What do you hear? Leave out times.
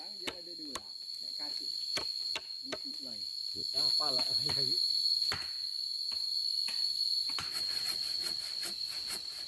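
Hammer blows on wood.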